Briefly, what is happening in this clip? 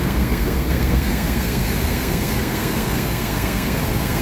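Heavy rain falling steadily.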